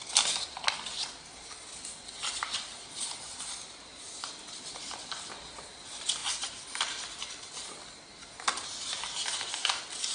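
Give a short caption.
A sheet of A4 paper being folded and creased by hand: an irregular string of faint, short crinkles and rustles as the paper is handled and pressed flat.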